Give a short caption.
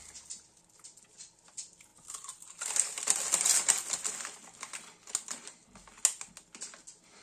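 Lorenz Crunchips potato chips being chewed.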